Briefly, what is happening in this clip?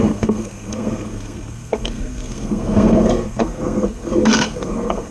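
Scattered knocks, clicks and rustling as a landing net holding a freshly caught fish is handled and set down on a boat's deck.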